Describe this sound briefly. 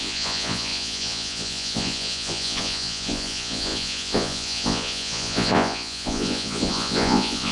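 Kitchen tap running steadily into a sink, with dishes and pans knocking and clinking against each other several times.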